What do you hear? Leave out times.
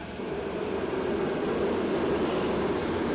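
Electric passenger train approaching and passing close by: a rumble that builds steadily, a rising whine.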